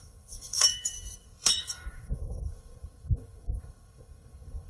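Two sharp metallic clicks, each with a brief ringing tone, just under a second apart, followed by faint low rustling.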